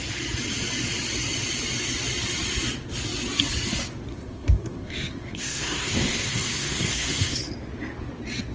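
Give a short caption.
Electric drive motors and gearing of a remote-controlled LEGO Technic crawler, whirring with a steady hiss-like sound that cuts out and starts again several times as the crawler stops and drives on.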